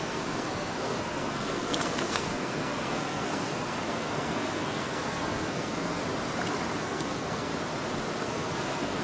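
Steady rushing of a river flowing over a rocky bed.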